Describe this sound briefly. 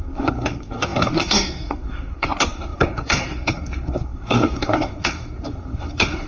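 Hex key turning a bolt by hand in a steel pannier-rack mount: irregular metallic clicks, taps and short scrapes as the key and bolt shift against the bracket.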